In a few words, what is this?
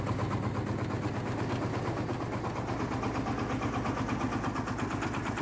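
tractor engine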